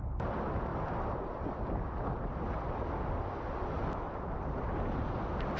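Small surf waves breaking and washing up the sand, heard close up with a deep rumble of water and wind on the microphone. Near the end a wave washes over the microphone with a brief hiss.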